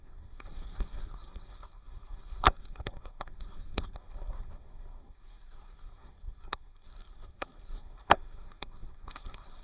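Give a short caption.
Skis swishing through powder snow as a skier descends through trees, with many irregular sharp clicks and knocks over a steady low rumble.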